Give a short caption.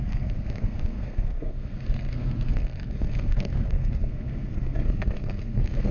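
Mountain bike (2016 Specialized Enduro Expert Carbon, tubeless tyres) rolling fast down a dry dirt singletrack: a steady rumble of tyres on dirt and wind on the microphone, with scattered small clicks and rattles as it passes over rocks and roots.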